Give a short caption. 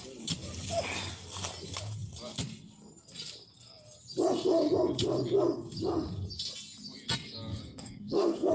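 A steel digging bar striking into rocky soil in a post hole, with several sharp knocks.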